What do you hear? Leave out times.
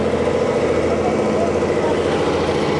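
Diesel engine of a Cifali asphalt paver running steadily at a constant speed while asphalt is laid.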